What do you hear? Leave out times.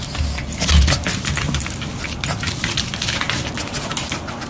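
A pug scrabbling on a wooden parquet floor while it noses and paws a large citrus fruit around: a patter of light clicks and jingling.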